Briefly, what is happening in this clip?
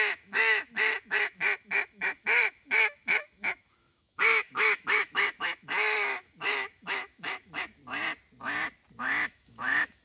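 Nose Dive double reed duck call in Delrin blown by hand, giving a run of duck quacks. The notes come in four runs with short pauses between them.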